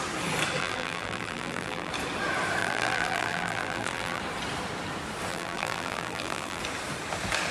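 Ice hockey play in an indoor rink: skates scraping across the ice with a few sharp clacks of sticks and puck, over spectators' voices.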